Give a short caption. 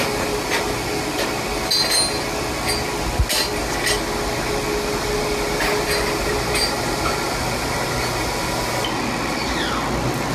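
Steady hum of a powered-up CNC vertical machining center, with three short bursts of hiss and a few sharp knocks.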